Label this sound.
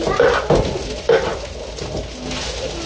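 stir-frying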